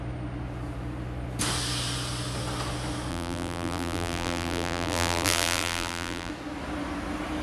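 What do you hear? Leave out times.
MBTA Red Line subway train: a steady hum.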